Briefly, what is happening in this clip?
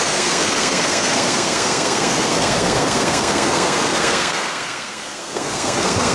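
Ocean surf washing onto a sandy beach, rising and falling in slow swells.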